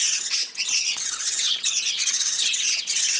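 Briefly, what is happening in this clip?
A brood of budgerigar chicks begging for food, many rapid, high, falling calls overlapping without a break.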